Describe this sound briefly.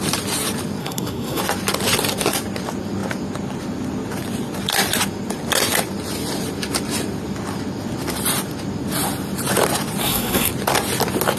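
Small hand stapler snapping staples into strips of dried lontar palm leaf (ental).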